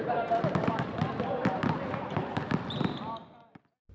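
Several basketballs bouncing on a gym's hardwood floor: many sharp, irregular thuds, with voices chattering over them. The sound fades away shortly before the end.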